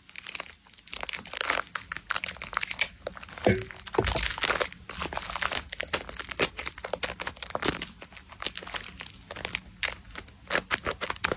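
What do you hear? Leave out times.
Thick Dove shea butter soap lather being squeezed and kneaded by hand over a basin: close, wet squelching and irregular crackling of the foam.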